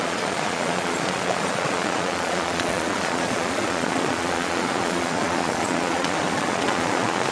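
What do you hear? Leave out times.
A stream rushing steadily, a continuous even wash of flowing water.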